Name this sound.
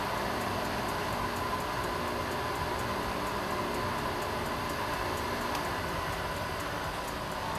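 bench grinder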